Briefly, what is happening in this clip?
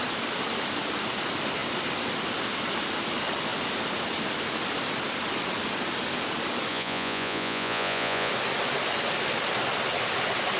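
Steady rushing of running water, like a mountain stream.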